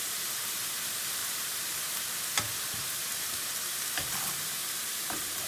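Chicken pieces sizzling steadily in hot oil in a frying pan, with a few clicks of metal tongs against the pan as the pieces are turned. The sharpest click comes about two and a half seconds in.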